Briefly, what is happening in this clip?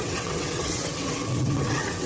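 Thick minced-meat and liver masala sizzling in an aluminium pressure cooker while a metal spoon stirs it, scraping through the mixture with a few sharp taps against the pot.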